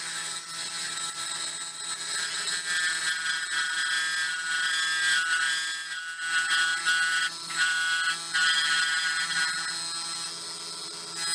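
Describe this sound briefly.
Gouge cutting a spinning blank of silver maple burl and cast epoxy resin on a wood lathe, with the tool on the blank giving off a steady high ringing whine made of several tones.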